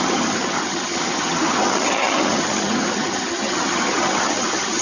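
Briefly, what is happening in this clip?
Carpet-extraction cleaning wand on a vacuum hose, drawn in strokes across wet carpet.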